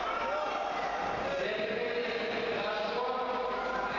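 Crowd of spectators in a large hall shouting and cheering together, many voices overlapping, in reaction to a judo throw that has just scored ippon.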